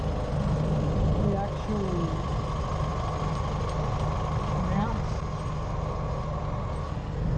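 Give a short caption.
A vehicle engine idling, loud and steady, heard from underneath the vehicle.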